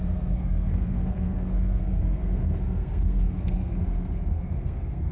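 Car driving along a road: steady low engine and tyre rumble with no change in pace.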